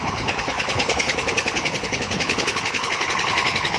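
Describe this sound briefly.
Small open boat's single-cylinder diesel engine running steadily with a fast, even knock.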